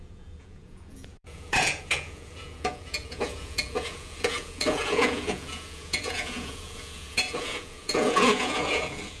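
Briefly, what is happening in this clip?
A steel spoon stirring and scraping potatoes and onion-tomato masala as they fry in an aluminium pressure cooker, with repeated clinks and scrapes against the pot over a steady sizzle.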